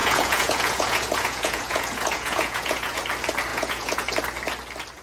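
A small crowd applauding, with one person clapping steadily close by. The applause cuts off suddenly at the end.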